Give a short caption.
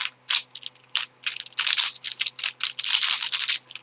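Witeden 3x3x9 cuboid puzzle's plastic layers clicking and clacking as they are turned quickly by hand, in bursts of rapid turns broken by short pauses.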